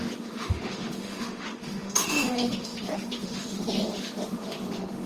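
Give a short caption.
Light taps and scrapes of plastic training chopsticks against a plate, over a steady low hum and hiss of room noise.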